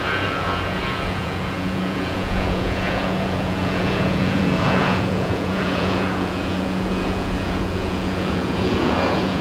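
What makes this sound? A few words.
aircraft engine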